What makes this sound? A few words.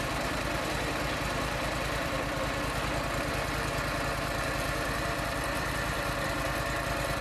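mower engine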